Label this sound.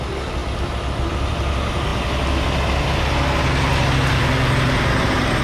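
truck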